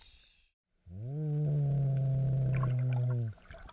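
A loud, low, steady hum lasting about two and a half seconds, gliding up in pitch as it starts and dropping away at the end, heard muffled underwater.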